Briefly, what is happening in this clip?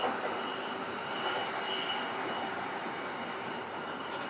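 Saikyō Line E233-7000 series commuter train heard from inside a motor car while running: a steady rumble of wheels on the rails with light clatter, and a few faint steady tones over it.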